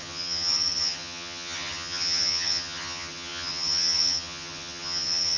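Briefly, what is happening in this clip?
Frogs calling at night.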